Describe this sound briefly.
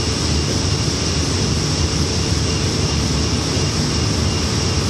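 Printing-house machinery running with a dense, steady mechanical noise at an unchanging level.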